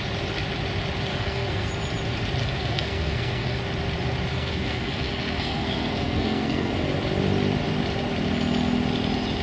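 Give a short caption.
Distant road traffic: a steady low rumble under a constant hum.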